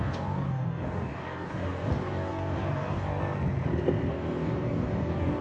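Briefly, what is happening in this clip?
Honda CG 125's single-cylinder four-stroke engine running steadily while the motorcycle cruises, heard from the rider's position on the bike.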